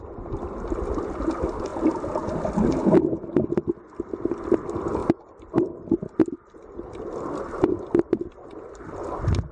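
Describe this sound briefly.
Muffled underwater water noise heard through a camera held below the surface.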